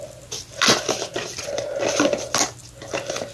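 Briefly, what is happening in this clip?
Paperboard razor-kit box being handled and turned over, the cardboard rustling with a few sharp scrapes.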